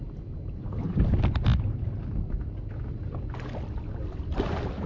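Wind rumbling on the microphone over water moving against a small boat, with a hooked halibut splashing at the surface beside the boat in two bursts near the end; a short cluster of clicks sounds a little over a second in.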